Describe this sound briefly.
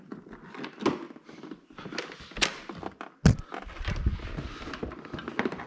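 Scattered knocks, thunks and rustles of hands pulling wires through and around the plastic fender and cage of a side-by-side.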